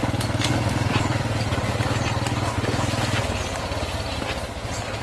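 A motorbike engine running at low revs, fading about three and a half seconds in, with scattered footsteps on the dirt path.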